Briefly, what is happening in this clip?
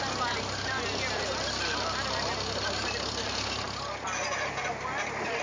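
Tractor engine running steadily with a low hum, under people's voices talking.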